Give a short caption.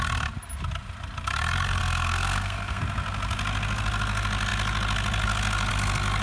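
Belarus MTZ-820 tractor's four-cylinder diesel engine running steadily under load as the tractor works through wet mud.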